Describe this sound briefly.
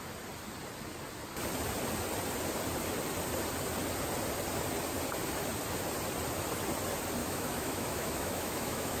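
Water rushing over a small waterfall on a woodland stream.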